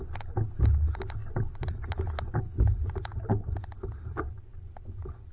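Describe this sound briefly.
Outrigger canoe being paddled at a steady stroke: the paddle catching and pulling through the water with splashes.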